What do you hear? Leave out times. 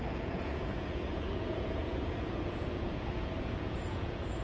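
City street traffic: a steady rumble of passing vehicles.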